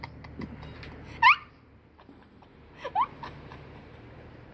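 A mouse giving short rising squeaks: a quick run of them about one and a half seconds in, which is the loudest sound, and another run at about three seconds.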